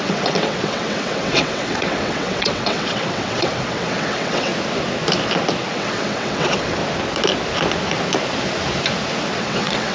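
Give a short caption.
Adjustable wrench tightening the bolt of a ground rod clamp on a copper ground wire: irregular small metallic clicks and ticks as the wrench is worked and reseated on the bolt, over a steady hiss.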